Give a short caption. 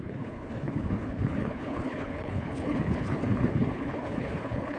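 A2B Metro electric bike riding along a street: wind buffeting the microphone over a steady rumble of the ride, with small irregular bumps.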